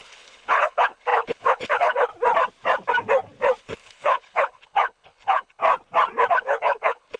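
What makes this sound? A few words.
dog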